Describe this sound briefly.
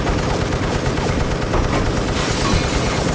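M60 machine gun on a motorized swivelling mount firing one long unbroken stream of automatic fire, starting suddenly a moment in.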